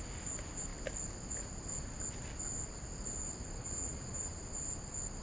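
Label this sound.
insects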